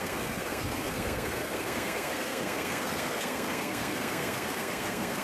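Heavy downpour: a steady rush of rain.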